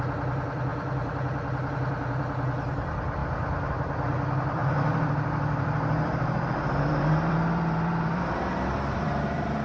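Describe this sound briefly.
Large diesel engine of a Euclid R-35 off-highway water truck running at idle.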